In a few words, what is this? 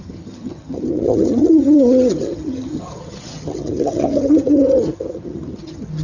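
pigeon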